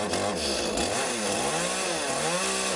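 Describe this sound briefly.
Echo CS-310 two-stroke chainsaw engine: a few light clicks.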